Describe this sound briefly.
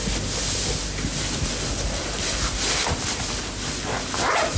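Clothes being handled, with a few brief rustling swishes of fabric over a steady low background hum.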